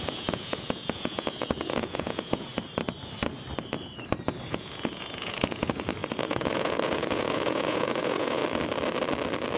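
Professional fireworks display: a rapid barrage of shell bursts and bangs, with high whistles falling in pitch through the first half. About six seconds in the barrage grows louder and denser.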